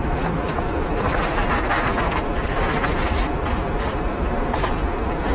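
Thin metal chopsticks stirring cooked noodles through powdered sauce in a paper cup, with soft, irregular clicks and scrapes.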